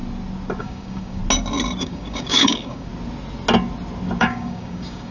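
Steel spanners clinking and knocking against the Honda S2000's front tie rod and its lock nut during a toe adjustment: four or so separate metallic clinks, one of them a short rattle.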